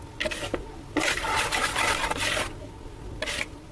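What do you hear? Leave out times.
Wire whisk beating pancake batter in a plastic bowl: fast, rapid clicking and scraping of the wires against the bowl. It comes in several spells with short pauses.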